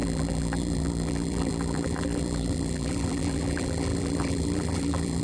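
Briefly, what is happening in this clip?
Steady low electrical hum of a nest-box camera's audio, with a few faint scratches and clicks as a female northern flicker shifts about on the wood shavings.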